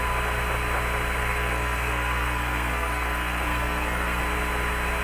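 Steady hum and faint hiss of an open air-to-ground radio channel between transmissions, with a thin steady whine in it.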